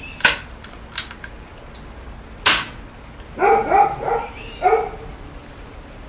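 Pedersoli Frontier flintlock rifle's lock being worked: sharp metallic clicks of the cock and the flint snapping down onto the frizzen, the loudest about two and a half seconds in. This is a test of a freshly sharpened flint for hot sparks. About three and a half seconds in come four short yelping calls.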